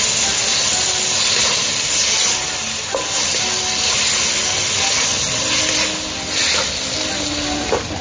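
Sliced beef sizzling in a nonstick wok while a wooden spatula stir-fries it with oyster sauce; the hiss swells with each stroke of the spatula, with a couple of light knocks of the spatula on the pan.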